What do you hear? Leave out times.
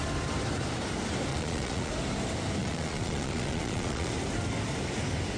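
Small mountain-stream waterfall pouring over granite boulders into a deep pool: a steady rush and churn of falling water.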